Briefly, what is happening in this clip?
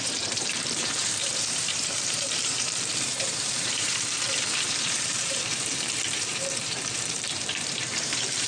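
Flour-dredged fish fillets frying in hot oil on medium-high heat.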